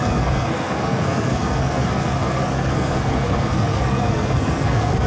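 Scania P260 truck's diesel engine running steadily with a low hum, powering the hydraulics of its Fassi F380 loader crane during a lift.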